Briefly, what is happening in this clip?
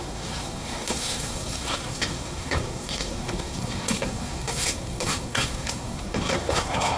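Okonomiyaki batter sizzling on a hot steel griddle plate while a spatula scrapes and taps on the metal, pushing the mixture into shape.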